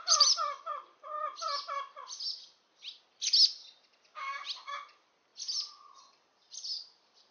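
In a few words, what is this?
swallow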